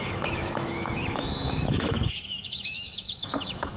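Knocks and taps from an open-house yard sign being carried and set up, with one sharp knock about two seconds in. Birds chirp faintly in the background.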